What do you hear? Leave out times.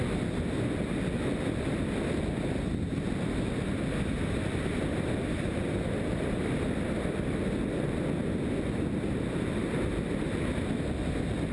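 Steady, loud wind noise on a helmet-mounted action camera while riding a Yamaha Ténéré motorcycle along a gravel track, with the bike's engine running beneath it.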